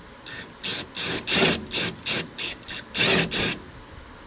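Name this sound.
impact wrench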